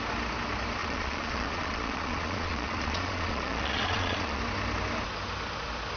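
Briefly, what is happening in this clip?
Fire truck engine running steadily.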